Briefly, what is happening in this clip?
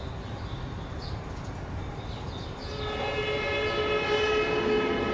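Designed soundtrack: a steady low rumble with short high chirps.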